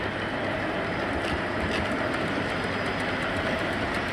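O gauge model trains running on a large exhibition layout: a steady running noise of wheels on track, with a few faint clicks.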